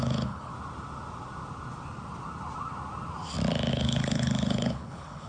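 English bulldog snoring loudly in its sleep. One snore dies away just under half a second in, and another snore starts about three and a half seconds in and lasts just over a second.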